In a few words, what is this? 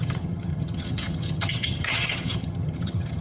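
plastic bag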